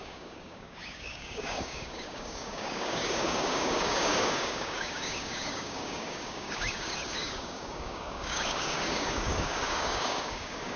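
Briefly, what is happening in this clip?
Small waves breaking and washing up on a sandy beach.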